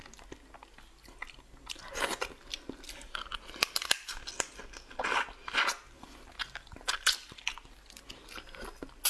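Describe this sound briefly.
Close-up chewing and crunching of a cooked crab, its shell and legs bitten and cracked apart, with repeated sharp cracks throughout.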